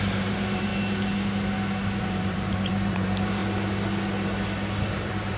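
Claas Jaguar 970 self-propelled forage harvester with an Orbis 750 maize header, running steadily while chopping maize: a loud, even low drone that holds one pitch.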